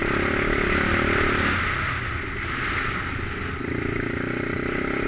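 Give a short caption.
Stomp pit bike's small single-cylinder four-stroke engine running under throttle as it is ridden over rough dirt and grass, the revs dropping away and picking up again several times.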